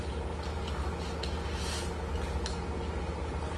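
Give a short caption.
Eating with wooden chopsticks from a bowl: many short clicks and scrapes of the chopsticks against the bowl, mixed with chewing, over a steady low hum.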